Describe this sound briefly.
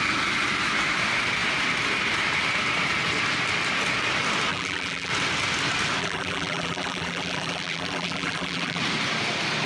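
Several OO gauge model trains running at once.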